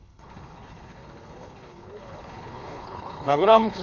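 Brief silence, then, about half a second in, an outdoor live microphone opens onto steady street noise with traffic that slowly grows louder. A man starts talking near the end.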